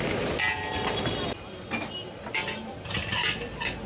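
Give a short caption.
Metal utensil stirring and scraping egg fried rice in a large iron wok, over a steady frying sizzle.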